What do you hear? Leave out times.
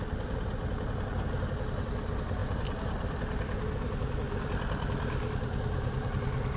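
Motorcycle engine idling steadily at an even, low pitch, with no revving.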